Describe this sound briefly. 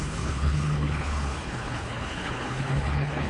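Street traffic.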